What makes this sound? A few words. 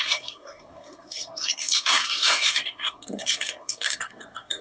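writing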